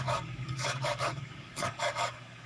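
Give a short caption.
Kitchen knife chopping red chili peppers on a wooden cutting board: irregular runs of sharp taps of the blade on the board, with short pauses between the runs.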